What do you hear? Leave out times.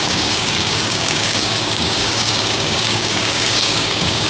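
Diced carrot and green capsicum sizzling steadily as they fry in oil in a nonstick frying pan, with a couple of light clicks from the plastic spatula stirring them.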